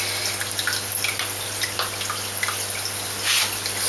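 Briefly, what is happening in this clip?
Aquarium water dripping and trickling in small irregular splashes, over a steady low hum.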